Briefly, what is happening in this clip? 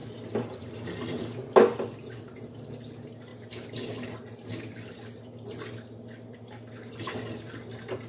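Kitchen tap running into a sink during hand dishwashing. Several sharp clinks and knocks come from glasses, cups and bowls being handled and set down.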